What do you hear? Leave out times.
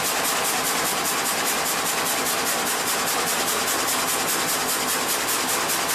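Log sawmill machine running steadily, its saws cutting through a log as spiked feed rollers drive it through. A dense, even whir of saw and motor.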